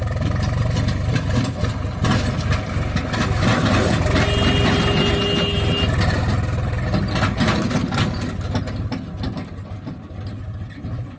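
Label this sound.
tractor engine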